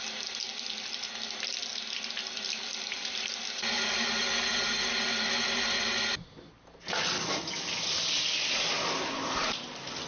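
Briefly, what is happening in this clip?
Water spraying hard from a handheld shower head, in several short segments that start and stop abruptly. Later comes a run of sharp metallic clicks and knocks from a wrench working on brass plumbing fittings.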